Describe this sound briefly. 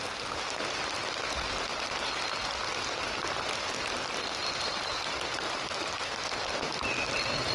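Steady rain falling on forest leaves.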